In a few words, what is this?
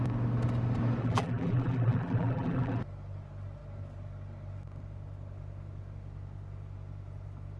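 machine motor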